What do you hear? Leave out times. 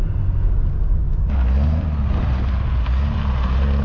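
1985 Renault Fuego Turbo's turbocharged four-cylinder engine heard from inside the cabin while driving, with steady road noise.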